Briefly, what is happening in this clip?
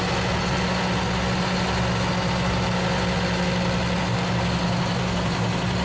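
Tractor engine idling steadily: a constant low hum over a fast, even pulsing rumble.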